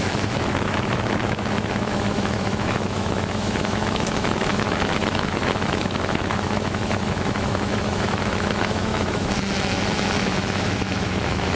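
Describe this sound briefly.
FPV quadcopter's motors and propellers heard through its onboard camera: a steady motor hum over rushing air, with a brief shift in pitch as the throttle changes.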